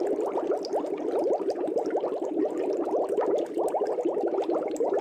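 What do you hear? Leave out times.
Air bubbles rising through aquarium water, bubbling steadily as a dense stream of small pops without a break.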